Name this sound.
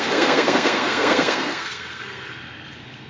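train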